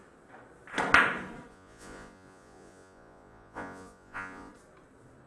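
Billiard cue striking the cue ball on a pocketless carom table about three and a half seconds in, then the ivory-hard balls clicking together about half a second later. Earlier, about half a second in, comes a sharper, louder knock with a lighter click soon after.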